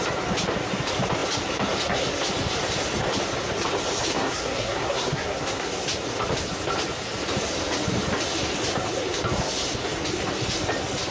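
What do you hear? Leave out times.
Train running along the line, heard from a carriage window: wheels clattering over the rail joints with air rushing past.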